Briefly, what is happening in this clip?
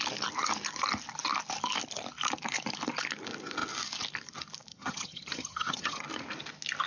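Close-miked eating sounds.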